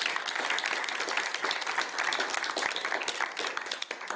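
Audience applauding: dense, steady clapping that stops abruptly near the end.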